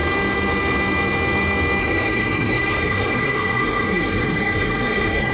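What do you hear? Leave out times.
CNC wood-turning lathe with a rotary router head milling a spiral twist into a wooden baluster: a loud, steady machining noise with a high whine held throughout.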